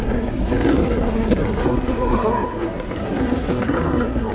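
Mountain bike rolling down a leaf-covered dirt trail, with steady tyre and wind noise. About two seconds in, the disc brakes give a brief howl, a steady tone with a higher overtone. The brakes still need heat in them.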